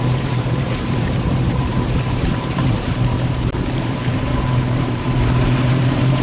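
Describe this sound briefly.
Electric underwater fin motor driving a stand-up paddleboard at speed.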